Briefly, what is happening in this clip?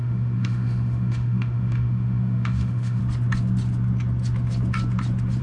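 Small screwdriver tightening the side-cover screws into a Garcia Mitchell 300 spinning reel body: faint, scattered little clicks and ticks of metal on metal, over a steady low hum.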